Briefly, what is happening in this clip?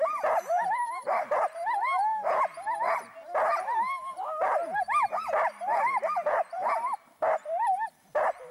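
A harnessed sled-dog team of huskies barking over and over as they wait to run.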